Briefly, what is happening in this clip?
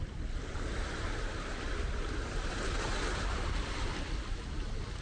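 Wind buffeting the microphone over small sea waves washing against the shore.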